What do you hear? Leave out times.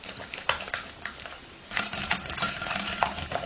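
Mixing in a glass bowl: a few separate clinks.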